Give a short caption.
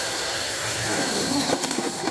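Bissell Purple Helix upright vacuum running.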